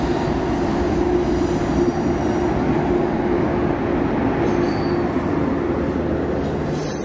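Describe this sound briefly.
An HXD3C electric locomotive and its train of passenger coaches rolling past steadily, the wheels running on the rails.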